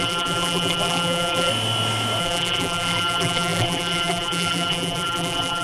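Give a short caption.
Food-processing production line machinery running: a steady low hum under a noisy drone, with a constant high-pitched whine.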